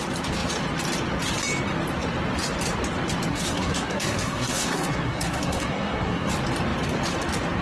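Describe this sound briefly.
Hands handling a raw whole chicken in a foil-lined roasting pan.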